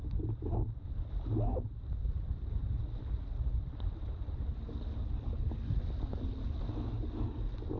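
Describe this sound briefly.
Wind buffeting the microphone over water rushing and slapping along a foiling dinghy's hull as it sails slowly, still in the water rather than up on its foils.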